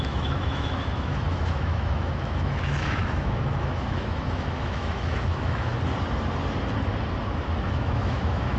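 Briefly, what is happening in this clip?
Diesel tractor-trailer engine running at low revs while the truck manoeuvres in reverse, a steady low rumble.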